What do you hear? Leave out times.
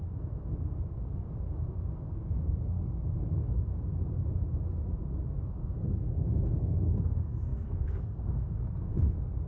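Steady low rumble of road and engine noise inside a moving car's cabin, with a few faint ticks.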